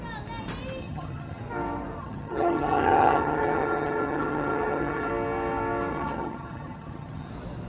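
A horn sounding a loud, steady chord of several tones for about four seconds, starting about two and a half seconds in, after a shorter, quieter tone; the chord dies away near the end.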